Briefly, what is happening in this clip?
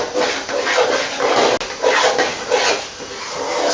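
Perforated metal spoon scraping and clinking against a metal pot while thick almond halwa is stirred: irregular strokes with a few sharp knocks.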